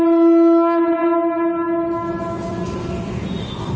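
Conch shell (shankh) blown in one long, steady note that fades out about two seconds in, leaving quieter background noise.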